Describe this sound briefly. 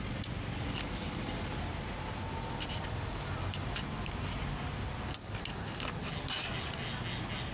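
Steady, high-pitched chorus of forest insects in the trees.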